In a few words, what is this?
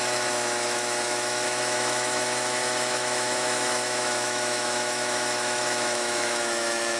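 leaf blower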